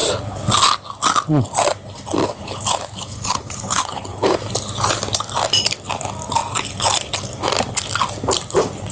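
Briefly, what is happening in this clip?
Close-miked chewing of crunchy food, a mouthful of raw vegetables with rice and fried fish.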